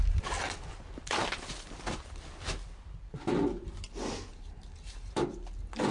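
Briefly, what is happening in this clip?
Dry twigs snapping and cracking as they are broken by hand and stuffed into a small wood stove.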